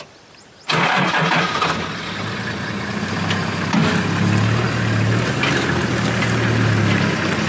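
Safari vehicle's engine starting about a second in, with a few quick rattling bursts, then running at a steady idle. A single sharp knock sounds a few seconds later.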